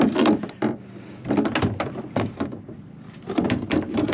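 Hollow knocks, clatters and scrapes of a paddle and dip net being handled against a plastic kayak hull, in three irregular bursts.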